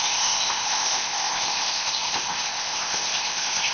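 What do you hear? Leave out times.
Batter-coated prawns deep-frying in hot oil, a steady bubbling sizzle as pieces are dropped in one at a time.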